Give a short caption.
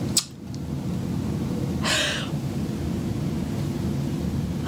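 A person crying.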